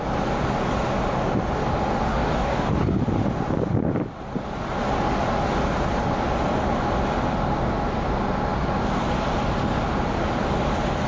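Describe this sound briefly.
Wind buffeting the microphone over the steady low rumble and hum of the car ferry Vitsentzos Kornaros's engines and machinery under way.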